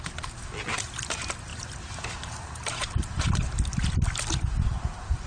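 German shepherd puppy splashing in a plastic kiddie pool, dipping its muzzle and pawing at the water in irregular sloshes and splashes. The splashing gets heavier about halfway in, with several dull thumps.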